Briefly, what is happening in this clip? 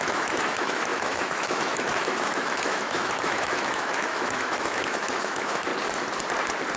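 Audience applauding in a church, a dense, steady patter of many hands clapping.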